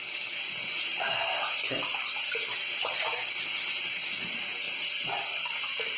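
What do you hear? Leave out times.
Bathroom tap running into the sink, with repeated splashes of water as it is scooped up and splashed onto the face.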